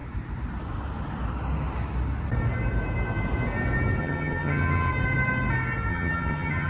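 An emergency vehicle's siren sounds in held notes that step between pitches, over the rumble of road traffic. It comes in about two seconds in.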